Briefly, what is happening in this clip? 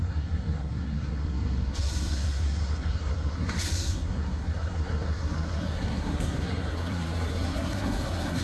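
Norfolk Southern diesel freight locomotive passing close by, its engine rumbling steadily.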